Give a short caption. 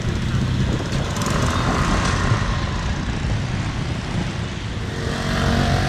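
Small motor scooter running while ridden along a road, its engine hum mixed with wind and road noise on the camera's microphone. Other scooters and traffic pass by.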